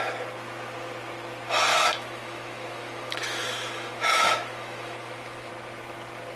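A man breathing hard through his open mouth, with two loud, sharp breaths about one and a half and four seconds in and fainter ones between. He is reacting to the burn of a bite of raw ghost pepper.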